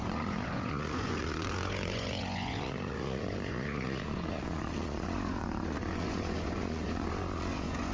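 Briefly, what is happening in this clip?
Yamaha YFZ450R quad's single-cylinder four-stroke engine running hard on a race lap, its pitch rising and falling again and again as the throttle is opened and closed.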